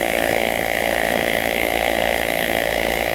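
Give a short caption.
AC TIG welding arc on aluminium pipe with a steady, unchanging buzz.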